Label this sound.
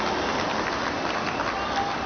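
whistle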